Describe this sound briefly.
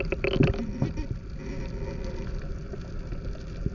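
Underwater sound picked up by a diver's action camera: a steady muffled water rush with scattered small clicks and gurgles.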